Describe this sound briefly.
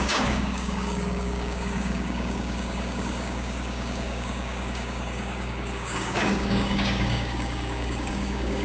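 Rear-loader garbage truck's engine running steadily while its hydraulic tipper holds a steel dumpster over the hopper. A handful of metal clanks and bangs sound as the dumpster is worked.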